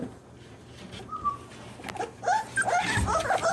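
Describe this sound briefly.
A litter of five-week-old American Bully puppies whimpering and yipping.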